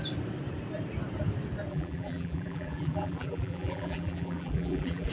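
Steady workshop background rumble with faint small clicks as wires and connectors are handled.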